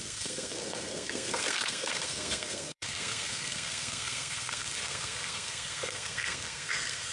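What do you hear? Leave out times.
Eels frying in a steel wok over a wood fire.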